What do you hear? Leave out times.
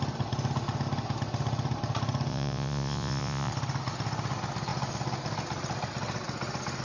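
Honda CD-70's small single-cylinder four-stroke engine idling steadily.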